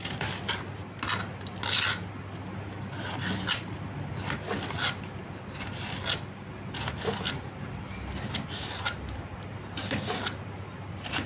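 A kitchen knife cutting a tomato held in the hand into wedges over a plastic plate: faint, irregular short cuts and small clicks about once a second.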